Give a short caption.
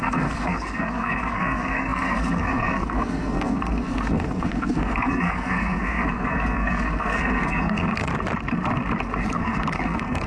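Mountain bike riding over a dirt forest trail, picked up by a bike-mounted camera: a steady loud rumble of the tyres and frame, with many small rattles and clicks and some wind on the microphone.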